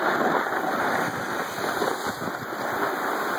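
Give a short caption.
Continuous rough scraping hiss of edges sliding and carving over hard-packed, chopped-up snow, rising and falling with each turn, with some wind rush on the microphone.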